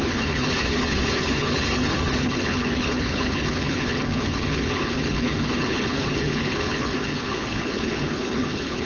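Space Shuttle solid rocket booster burning during ascent, picked up by a camera mounted on the booster: a loud, steady rumble with no breaks. The booster is late in its roughly two-minute burn.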